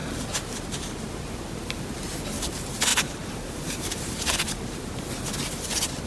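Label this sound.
crochet hook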